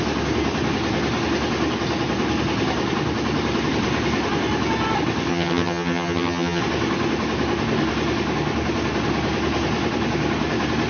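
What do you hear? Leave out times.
An engine idling steadily, a loud even drone with no change in speed.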